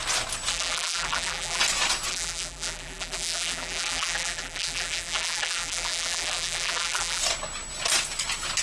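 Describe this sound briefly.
Paper letters and envelopes rustling as they are handled and sorted by hand: irregular crisp rustles and flicks of paper, some louder than others, with no steady rhythm.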